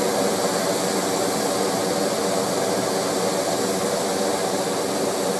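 Hot air balloon's propane burner firing, a steady roar heard from below.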